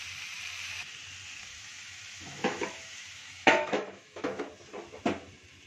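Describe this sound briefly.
Sliced ivy gourd (kundru) sizzling in oil in an iron kadhai.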